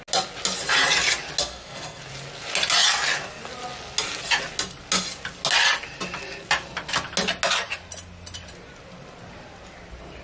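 A spoon stirring kidney beans in a stainless steel pot, scraping and clinking against the metal sides and bottom in a series of strokes that stop about seven and a half seconds in.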